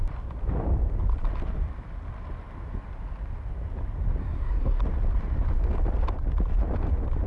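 Wind buffeting the microphone of a GoPro on a rising high-altitude balloon payload: a heavy, low rumble that swells and eases in gusts.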